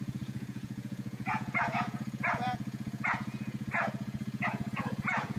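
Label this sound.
dog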